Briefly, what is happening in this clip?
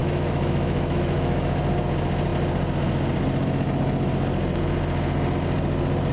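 Aircraft tug's engine running steadily while pushing an airplane into the hangar.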